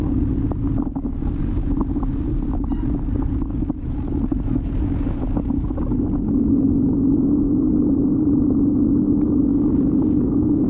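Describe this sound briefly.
Wind and road rumble picked up by a camera on a moving bicycle.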